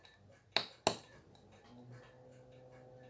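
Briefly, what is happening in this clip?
Sharp metallic clicks of a steel spring bar tool slipping and snapping against a watch's spring bars and lugs, five clicks at uneven intervals. The spring bars are stuck fast in the lugs.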